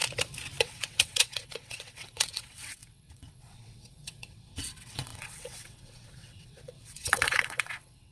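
Hands pulling the clear plastic cover off an LED corn bulb: a quick run of plastic clicks and taps in the first three seconds, then scattered knocks and a short scraping rustle near the end.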